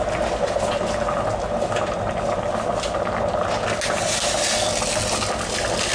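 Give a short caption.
Thick tomato sauce simmering in a stainless steel pot, bubbling and popping as it cooks down, with a spoon stirring through it now and then over a faint steady hum.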